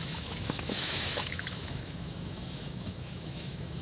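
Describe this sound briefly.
Cattle grazing, cropping grass with irregular short tearing clicks.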